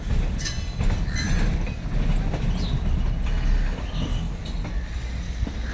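Train of motor car carrier coaches, converted from old passenger coaches, rolling past: a steady low rumble of wheels on rails with irregular clicks.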